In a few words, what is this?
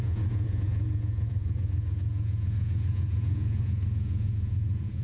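diesel locomotive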